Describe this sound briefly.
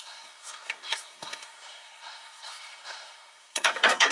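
A 10 mm socket wrench on an extension undoing a nut on a plastic engine cover. Scattered metal clicks and knocks.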